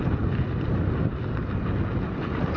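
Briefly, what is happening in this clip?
Wind buffeting the microphone of a fast-moving electric bicycle, mixed with its tyres rolling on rough asphalt: a steady, loud rush heavy in the low end.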